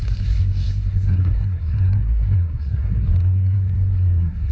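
ATV engine running hard at high revs in deep mud, the throttle enough to lift the front and flip the quad over backwards. The engine note drops off about four and a half seconds in.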